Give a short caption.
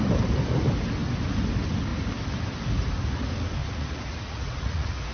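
Steady rain falling.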